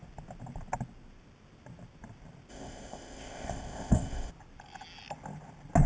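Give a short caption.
Intermittent splashing and knocks at a plastic fishing kayak while a hooked fish is brought alongside and landed, with quiet gaps between.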